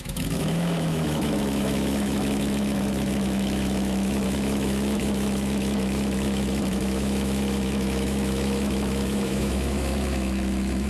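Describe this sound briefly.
2014 Porsche 991 GT3's 3.8-litre flat-six through an iPE Innotech race exhaust, very loud.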